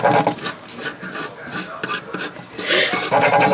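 Pencil scribbling on paper in quick short strokes, louder and denser near the end.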